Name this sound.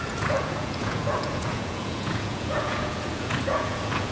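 horse hooves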